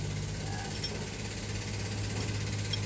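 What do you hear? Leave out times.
An engine idling steadily, with a constant low hum and a light rattle over it.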